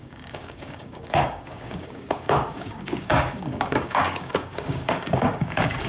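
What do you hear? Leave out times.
A trading-card box and its wrapping being torn open by hand.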